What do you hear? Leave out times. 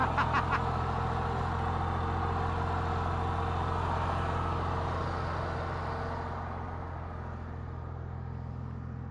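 Pickup truck driving with a small trailer in tow on a rough gravel and snow road.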